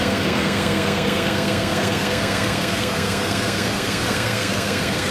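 Granite block-cutting saw running through a granite block under a water spray: a loud steady machine hum with a low drone and a constant hiss of cutting and water.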